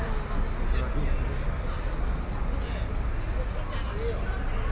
Hongkou District, Shanghai - soundwalk
Walking on the road, Binaural recording, Zoom H6+ Soundman OKM II
Hongkou, Shanghai, China